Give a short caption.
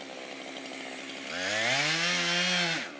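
Gas chainsaw cutting through thick tree wood, revving up and dropping in pitch under load again and again.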